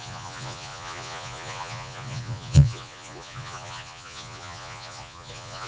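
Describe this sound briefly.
Rushing, splashing stream water.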